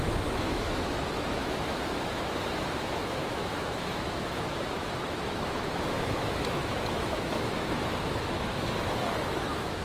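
River rapids rushing over boulders: a steady rush of water.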